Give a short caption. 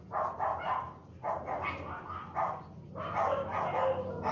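A dog barking repeatedly, in short runs of barks.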